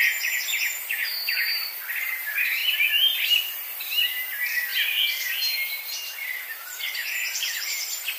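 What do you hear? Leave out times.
Many small birds chirping and twittering, their short calls overlapping without a break, over a faint steady high hiss.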